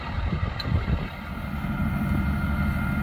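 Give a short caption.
Fire truck engine running at raised speed to power the aerial ladder's hydraulics while the ladder is raised, with a steady whine over the engine note.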